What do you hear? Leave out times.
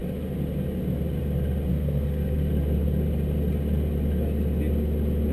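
Saab 340's General Electric CT7 turboprop engine starting.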